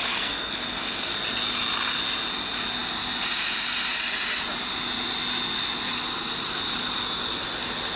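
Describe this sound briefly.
Fire hose hand-control branch throwing a powerful water jet.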